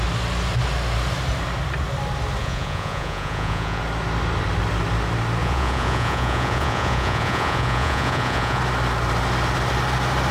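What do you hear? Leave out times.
Diesel engine of a JCB backhoe loader running steadily under load as it pushes a heap of soil with its front bucket, growing louder as the machine comes closer.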